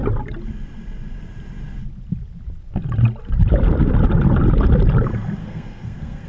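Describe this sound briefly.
A scuba diver breathing underwater through a regulator: a short, high hiss on each inhale.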